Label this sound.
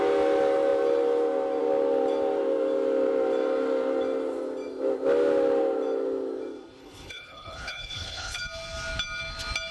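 steam locomotive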